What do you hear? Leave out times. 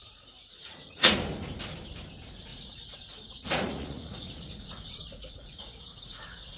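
A large flock of chicks peeping steadily in a high chorus.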